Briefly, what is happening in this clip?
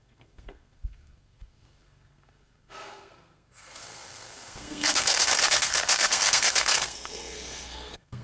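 Water running in household plumbing.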